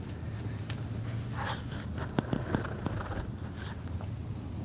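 Deer feeding at close range: scraping, rustling and rasping, with short sharp clicks of muzzles in the feed and hooves on hard ground, a tight cluster of clicks about two and a half seconds in, over a steady low hum.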